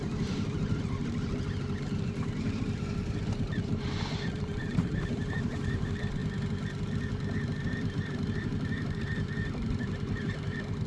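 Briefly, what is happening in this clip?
Boat's outboard motor running steadily at low speed, a continuous low hum and rumble.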